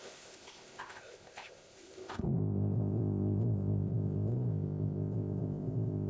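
Noodles and vegetables sizzling on a hot griddle, with metal spatulas scraping and clicking against the plate. About two seconds in it cuts abruptly to a loud, steady low rumble.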